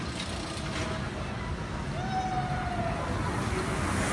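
Hollywood Rip Ride Rockit steel roller coaster train rumbling along its track, growing louder, with a rising whoosh near the end as the train passes close overhead.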